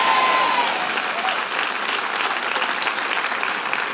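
Congregation applauding in a large hall, loudest in the first second and then settling to a steady level.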